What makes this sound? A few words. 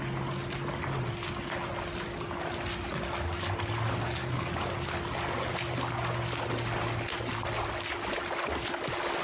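swimming pool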